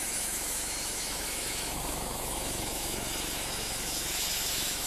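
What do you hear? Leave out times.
Helicopter's turbine engine running on the ground: a steady rushing noise with a thin, constant high whine over it.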